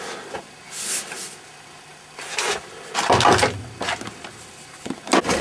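Close-up handling noises from pipe and fittings being moved and fitted: scattered rustles and clunks, with one sharp knock about five seconds in.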